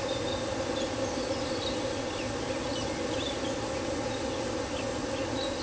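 Outdoor field ambience: a steady low hum, with scattered faint high chirps from small creatures throughout.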